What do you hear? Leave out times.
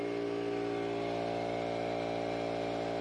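Stanley 1.5 HP, 5-litre, 10-bar portable air compressor running steadily with a motor hum as it fills its tank.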